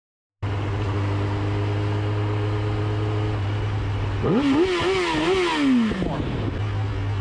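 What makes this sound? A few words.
motorcycle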